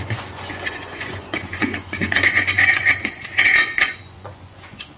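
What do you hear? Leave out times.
Metal clinks and scrapes as the wing nut on a pickup's metal air cleaner lid is unscrewed and the lid is handled.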